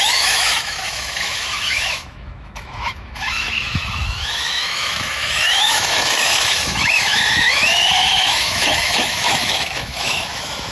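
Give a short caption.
Electric radio-controlled short-course truck's motor whining as it drives, the pitch rising and falling over and over with the throttle, with a couple of brief gaps where the sound cuts.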